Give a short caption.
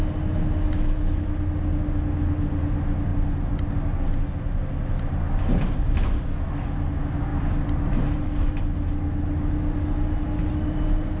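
Alexander Dennis Enviro400 double-decker bus under way, heard from on board: a steady engine and road drone with a deep rumble.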